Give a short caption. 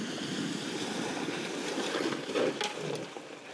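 Water splashing and churning around the wheels of an electric golf cart wading through a shallow creek, growing louder as it comes closer.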